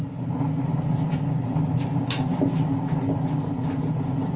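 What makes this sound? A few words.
cookware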